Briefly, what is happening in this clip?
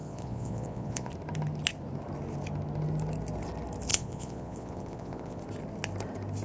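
Scattered sharp clicks and light scraping of small parts and tools being handled as a GLO Hyper X2 heated tobacco device is taken apart.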